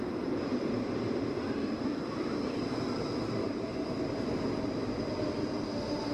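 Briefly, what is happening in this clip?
Electric trams running on steel rails through an underground station: a steady rolling rumble with a thin, high wheel squeal on top.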